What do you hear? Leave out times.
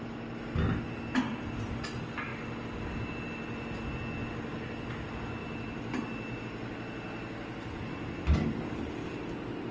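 CNC roll bending machine running with a steady hum and a faint high whine as its rollers feed an aluminium profile strip round into an oval.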